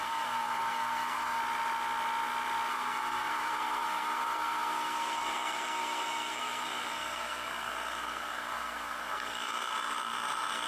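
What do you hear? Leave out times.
Johnson 2 hp Seahorse two-stroke outboard motor running steadily under way with a high, buzzing whine.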